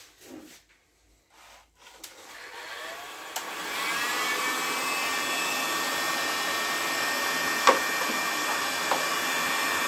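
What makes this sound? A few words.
heat gun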